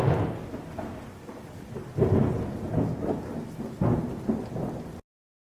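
Thunderstorm: steady rain with three rolls of thunder, cutting off suddenly about four and a half seconds in.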